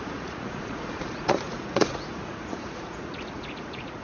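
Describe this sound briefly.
Several sharp knocks or clicks, about five spread through.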